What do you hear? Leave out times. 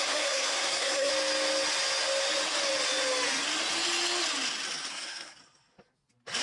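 Magnetic drill's motor running as a half-inch twist bit in a drill chuck cuts through steel plate.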